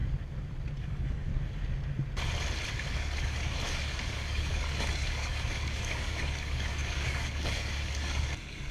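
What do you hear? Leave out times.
Water rushing along the hull of a small sailboat under way, with wind, the mix changing abruptly several times. In the later part a small boat engine runs steadily as the boat motors.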